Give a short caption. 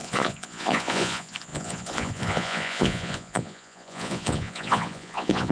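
Irregular knocks, thumps and scrapes against a kayak hull as a catfish is hauled up over the side and handled in the boat.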